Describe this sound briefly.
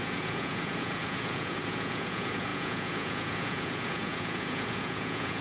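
Heavy-equipment diesel engine idling steadily, heard up close in the open engine bay.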